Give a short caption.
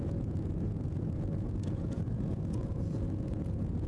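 Cabin noise of an Airbus A320 climbing after take-off: a steady low drone of engines and airflow, with a faint steady hum above it.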